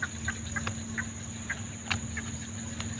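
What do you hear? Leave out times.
Rural ambience: a steady high-pitched insect drone over a faint low hum.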